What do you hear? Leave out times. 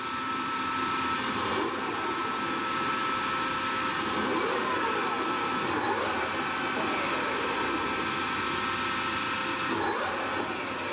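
A Toolmex TUR 560 M engine lathe running under power, its geared drive giving a steady mechanical whine with a high fixed tone. Several times the pitch glides up or down as the drive speeds up or slows, and a few sharp clunks come as levers are shifted.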